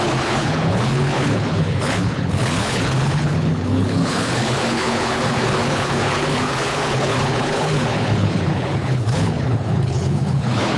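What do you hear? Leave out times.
Monster truck engines.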